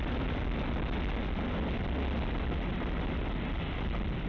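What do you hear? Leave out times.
Freight train of covered hopper wagons rolling past on the rails.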